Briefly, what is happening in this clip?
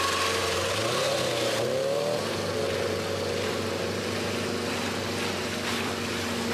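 Homemade jet ski's 1200cc four-cylinder Kawasaki superbike engine, fitted with a water-cooled exhaust, running steadily under way as it drives the jet drive.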